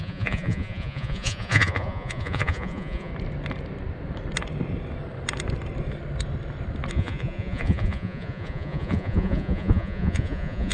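Longboard wheels rolling on asphalt: a steady low rumble with scattered sharp clicks from the board and grit on the road, and wind buffeting the microphone. The rumble grows louder near the end.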